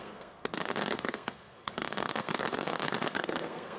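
Aerial firework shells bursting into crackling stars: two dense runs of rapid crackles, a short one about a second in and a longer one from about two seconds in, easing off near the end.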